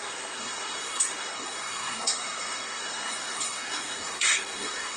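Sounds of eating at a table: a few faint clicks of utensils against a bowl and two short noisy bursts, one at the start and one about four seconds in, over a steady low hiss.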